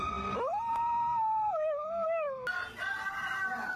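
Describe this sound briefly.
A fire engine's siren wails with a slowly falling tone while a dog howls along with it, its howl rising and falling over the siren.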